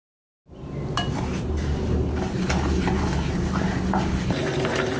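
Kitchen utensil clicking and clinking against a bowl while mixing, with a low steady hum underneath. It starts suddenly just under a second in.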